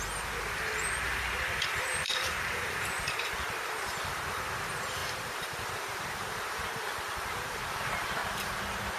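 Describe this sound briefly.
Wind and outdoor background noise, with a few sharp clicks and clacks of fishing tackle being handled while a tripod rod rest and rods are set up.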